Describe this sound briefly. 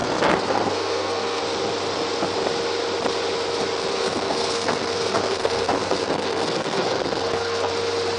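Fishing boat running at speed: a steady engine drone under rushing wind and wake spray, with wind buffeting the microphone.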